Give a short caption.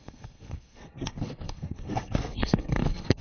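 Handling noise from a handheld phone.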